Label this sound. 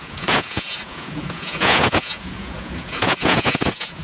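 welding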